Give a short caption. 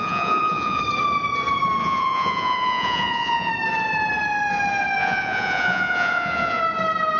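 A siren wailing in long slow cycles.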